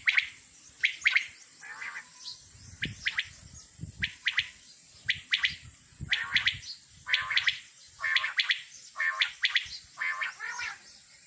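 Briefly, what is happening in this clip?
A flock of caged male quails calling over one another.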